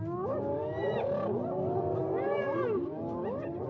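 A pack of spotted hyenas calling together while crowded at a kill: many overlapping squeals and yelps that rise and fall in pitch, with no break.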